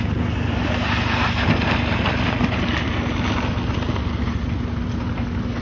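Wind on the microphone over a steady low hum, with two light knocks about one and a half and two and a half seconds in.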